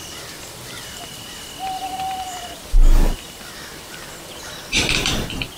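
A single dull thump on the drawing desk a little after two and a half seconds in, then a short rustle and scrape of hands and paper with a few small clicks about two seconds later.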